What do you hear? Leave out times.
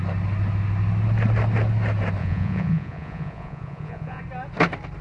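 Jeep Grand Cherokee engine revving in repeated surges under load as the lifted SUV crawls over rocks, rising and falling.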